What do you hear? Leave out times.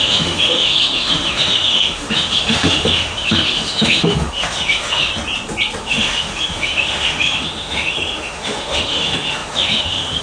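A group of domestic chicks peeping continuously, many short high cheeps overlapping without a break.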